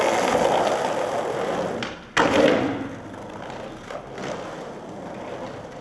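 Skateboard wheels rolling loudly over brick block paving, with one sharp clack about two and a half seconds in. The rolling is quieter after that, with a few light clicks.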